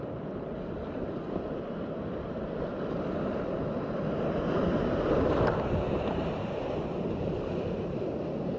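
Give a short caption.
Whitewater rapids rushing and splashing around a kayak on the Kananaskis River, running high on a 55 cms dam release.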